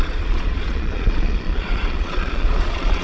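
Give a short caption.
Water rushing and splashing against a camera mounted low on a stand-up paddleboard riding a wave, with wind buffeting the microphone.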